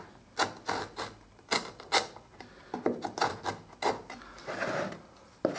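Homemade wooden marking gauge drawn along the edge of a wooden board, its point scratching a line into the wood in a run of short scraping strokes, with a few longer rubbing strokes near the end.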